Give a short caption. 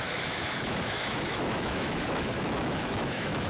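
Eurocopter EC135 helicopter hovering low as it comes in to land: a loud, steady rush of rotor wash buffeting the microphone, with a thin high turbine whine over it.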